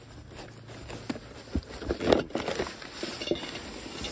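Plastic wrapping and cloth rustling as items are pulled out of a packed box, with a few light knocks from handling.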